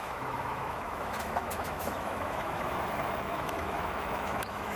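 Scania R440 tractor unit with a concrete-mixer semi-trailer driving slowly past: a steady diesel engine note with tyre and road noise.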